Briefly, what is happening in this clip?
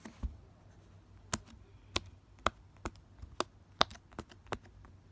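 Silicone push-pop fidget toy.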